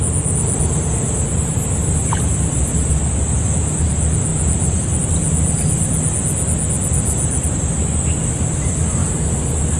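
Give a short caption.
Steady high-pitched insect chorus, slightly pulsing, over a low rumble, broken by two sharp clicks.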